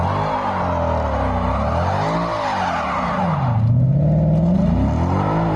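Car engine revving up and down several times with tyres screeching.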